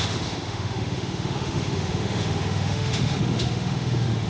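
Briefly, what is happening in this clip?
Small motorbike engine running slowly and steadily, a low even hum, with a few short clicks over it.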